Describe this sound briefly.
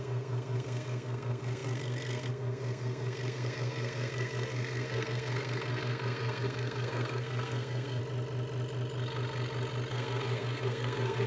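Hegner Multicut 2S scroll saw running steadily, its reciprocating blade cutting through a thin wooden board. It makes a steady hum with a fast, even pulse from the blade strokes.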